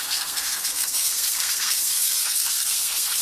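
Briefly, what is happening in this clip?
Compressed-air blow gun hissing loudly and steadily as it blasts air over a diesel engine's injector area, blowing off spilled diesel and wash water.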